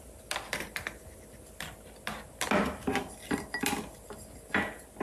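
Irregular light clicks and clinks of objects on a hard tabletop, with three louder knocks: a little before three seconds in, just before four, and near the end.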